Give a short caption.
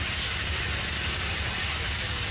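Steady low rumble with a hiss over it, even throughout.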